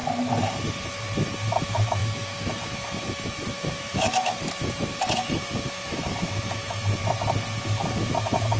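Threads being hand-tapped into a metal part held in a lathe chuck: a tap in a T-handle tap wrench turned by hand, giving scattered small clicks and short metallic scrapes, two of them sharper around three and a half and four and a half seconds in. A steady faint hum runs underneath.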